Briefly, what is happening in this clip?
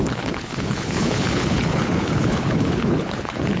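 Wind buffeting the microphone in uneven gusts, over the steady wash of surf.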